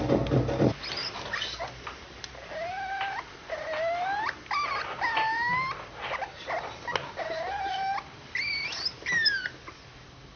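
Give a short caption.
Degus squeaking.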